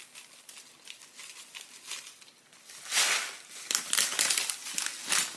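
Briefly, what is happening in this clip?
Chunky potting mix poured from a plastic bag into a pot.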